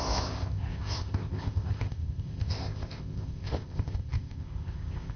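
Fabric privacy curtains in a truck cab being pulled and tucked across the windscreen: soft rustling and sliding of cloth over a steady low hum.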